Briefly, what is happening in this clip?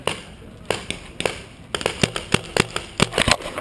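Paintball markers firing: sharp pops in irregular bursts and quick strings throughout.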